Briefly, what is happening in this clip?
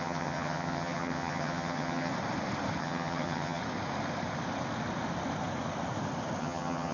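Small mountain stream flowing steadily over rocks and a low cascade, an even rushing of water.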